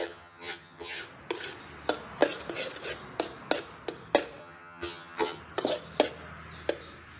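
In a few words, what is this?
spatula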